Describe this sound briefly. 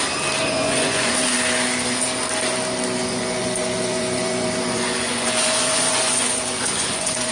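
Shark Navigator upright vacuum running over carpet, its motor whine steady while lower tones waver as the head is pushed back and forth. Fine dirt and grit crackle as the brush roll picks them up.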